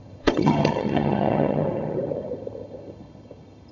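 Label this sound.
rifle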